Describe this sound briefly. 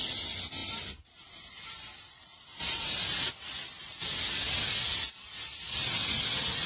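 Steady, high-pitched spray hissing onto a headlight lens.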